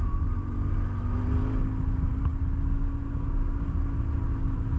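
A BMW R1150GS Adventure's flat-twin boxer engine running under way, its note rising a little over the first couple of seconds and then holding steady. Heavy wind rumble on the microphone sits under it.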